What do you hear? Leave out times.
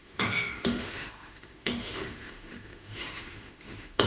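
A spatula scraping and knocking against a wok as a thick sambal with soy nuggets and potato is stirred, the sauce frying in the pan. A few strokes leave the wok ringing briefly.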